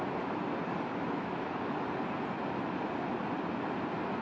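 Loud, steady rushing of a muddy flash flood tearing down a mountain river valley after a cloudburst.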